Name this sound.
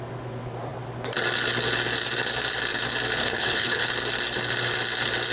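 welder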